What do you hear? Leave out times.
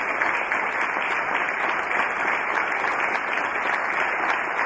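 Audience applauding: a long, even round of clapping.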